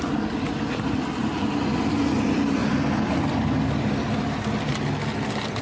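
A car running, heard from inside the cabin: a low steady hum that swells slightly through the middle and eases off near the end.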